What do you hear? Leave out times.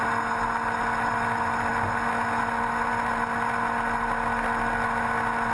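Yamaha R1's inline-four engine running at a steady cruise under wind and road noise.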